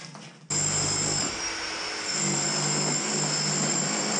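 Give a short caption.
Light knocks of rubble being shovelled.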